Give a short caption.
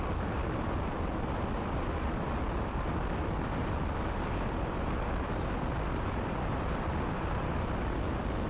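TVS Apache RR 310's single-cylinder engine running steadily at highway speed, heard under heavy wind rush on the microphone.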